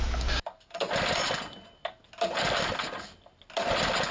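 GX200-clone single-cylinder engine with a 3D-printed Roots supercharger being pull-started three times, about a second and a half apart: each pull gives a brief whirring crank that fades without the engine catching. The owner suspects the engine is not getting enough fuel through the carburetor.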